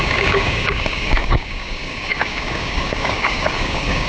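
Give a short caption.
Waterfall crashing down close by, water pouring and splashing onto the microphone in a steady hiss.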